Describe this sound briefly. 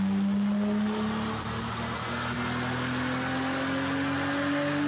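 Porsche Panamera E-Hybrid's 2.9-litre twin-turbo V6 through an Akrapovic exhaust, pulling under load on a chassis dyno. The engine note climbs slowly and steadily in pitch as the revs rise, loud and unbroken throughout.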